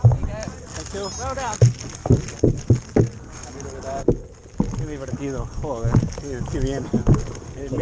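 People talking, their voices mixed with repeated sharp knocks and rattles from a mountain bike rolling slowly over rough dirt.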